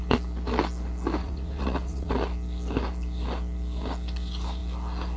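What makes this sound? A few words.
chewing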